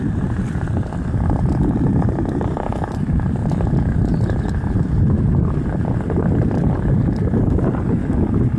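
Wind buffeting the microphone of a moving Onewheel rider: a steady, rough low rumble that swells and dips without break.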